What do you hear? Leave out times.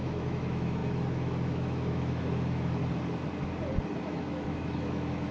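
Narrowboat engine running steadily underway.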